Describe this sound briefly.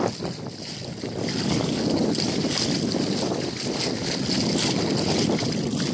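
Wind buffeting a phone's microphone: a loud, steady rushing noise that swells and eases.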